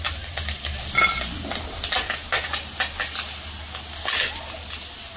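Scattered light clicks and taps of a spatula against a kadai as fried small fish are lifted out of the pan, with one louder knock about four seconds in.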